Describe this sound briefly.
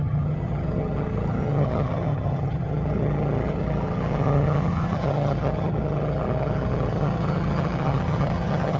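Car engine running loudly and steadily, its pitch rising gently and easing back a few times as if under way.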